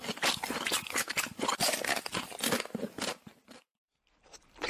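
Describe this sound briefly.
Close-miked eating sounds.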